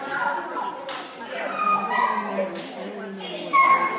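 Dog yipping and whining in short high calls, with a louder yelp near the end.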